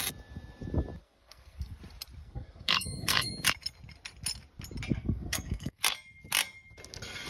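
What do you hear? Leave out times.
Metal fabrication sounds cut one after another.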